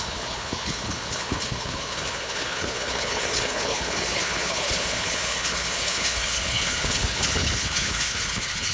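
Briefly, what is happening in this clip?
John Deere 6330 tractor's diesel engine running steadily under load as it pulls an Akpil field cultivator, with the rattle and scrape of the spring tines and rollers working through stony soil.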